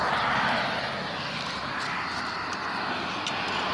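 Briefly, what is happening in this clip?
A passing vehicle.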